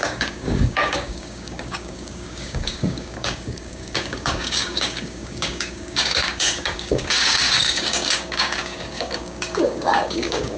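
Best-Lock plastic construction bricks clicking and clattering as pieces are handled, set down on the tabletop and pressed together, with a brief rustle about seven seconds in.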